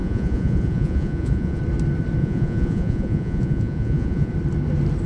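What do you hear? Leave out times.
Steady cabin noise inside an Airbus A310 rolling on the ground after landing. A low rumble from the airframe and wheels is mixed with the hum of the jet engines, and there is a faint steady high whine.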